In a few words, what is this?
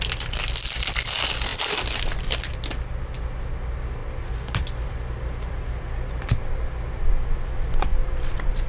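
card pack wrapper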